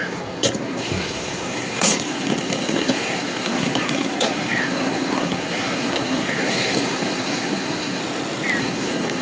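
Several pop-it fidget spinners whirring together on a wooden tabletop, a steady whir with a few sharp clicks as fingers flick and knock them into spin.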